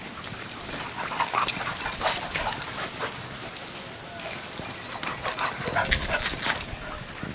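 Dogs playing, with scattered short yips and whimpers and some thumps, loudest in two spells, one about one and a half seconds in and one near the end.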